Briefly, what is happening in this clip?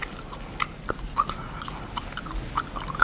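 Bubblegum chewed and cracked close to the microphone: many sharp, irregular snaps over wet chewing.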